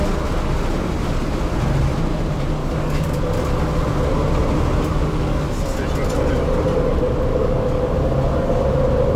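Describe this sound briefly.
2007 VW GTI's turbocharged 2.0-litre four-cylinder engine under hard track driving, heard from inside the cabin.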